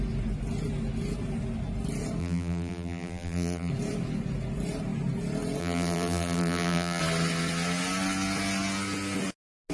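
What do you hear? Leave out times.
A motor vehicle engine revving.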